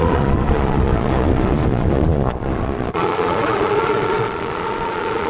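A field of 2013 Formula 1 cars' 2.4-litre V8 engines running at steady, held revs, heard as a sustained high engine note with a low wind rumble. About halfway through the sound changes abruptly, the rumble drops away and the engine note comes through clearer.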